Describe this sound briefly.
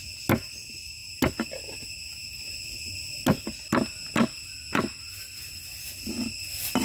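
Large knife chopping lemongrass stalks on a wooden chopping board.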